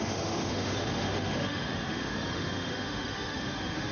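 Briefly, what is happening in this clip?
Tokyu 1000 series electric train standing at a station platform.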